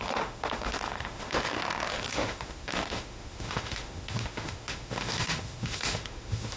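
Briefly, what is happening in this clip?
Wooden floorboards creaking and squeaking under weight: a long, unbroken run of irregular creaks, some sharp and short, some drawn out.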